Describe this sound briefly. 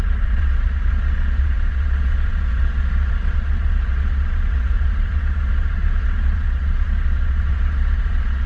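John Deere 6120 tractor's four-cylinder diesel running steadily under the load of pulling a three-furrow plough, picked up close from the bonnet with a heavy, constant low rumble.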